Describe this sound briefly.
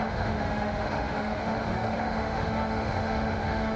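A homemade quadcopter's electric motors and propellers, heard close up from its onboard camera.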